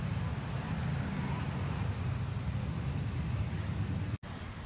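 Steady low rumble of outdoor vehicle and traffic noise. It cuts out for an instant about four seconds in, then carries on a little quieter.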